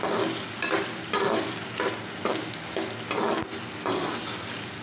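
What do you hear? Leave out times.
Diced potatoes, peas and onions sizzling steadily in hot oil in an aluminium pot.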